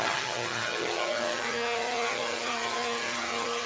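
One long, loud horn blast used as a DJ horn sample: it swoops up in pitch as it starts, then holds a single steady note.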